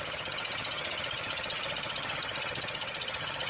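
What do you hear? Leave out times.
An engine running steadily close by, with a fast, even mechanical clatter.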